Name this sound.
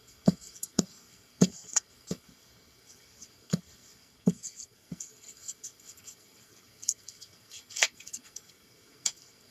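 paper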